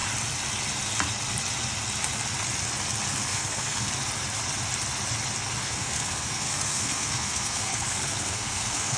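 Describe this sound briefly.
Eggplant, onion and tomato sizzling steadily in a frying pan, with a few sharp clicks of a utensil against the pan.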